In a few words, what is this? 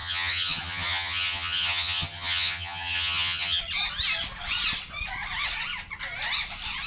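parakeet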